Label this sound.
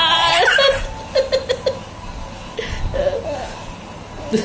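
laughter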